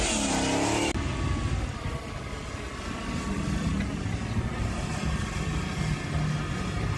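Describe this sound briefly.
Dodge Charger engines held at high revs during burnouts, the pitch wavering as the throttle is worked.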